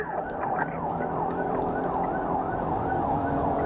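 Police car siren yelping in quick rising-and-falling sweeps, about three a second, heard from inside the cabin of the moving patrol car.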